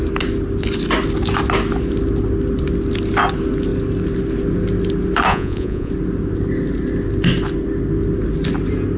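Scissors cutting through the belly wall of a jurel (jack mackerel): a handful of scattered, short snips and wet tearing sounds, the sharpest about three quarters of the way in, over a steady low hum.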